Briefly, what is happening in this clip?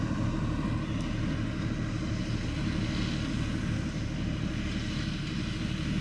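Claas Lexion 460 combine harvester running while cutting oilseed rape.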